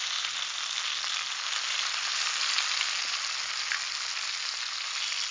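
Aburazemi cicadas coated in karaage flour deep-frying in hot oil: a steady, dense sizzle and crackle with a few small pops.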